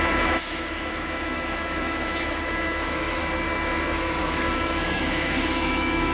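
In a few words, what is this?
motor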